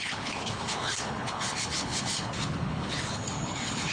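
Cloth rubbing on a plastic interior trim strip: quick, irregular back-and-forth wiping strokes that thin out a little over halfway through.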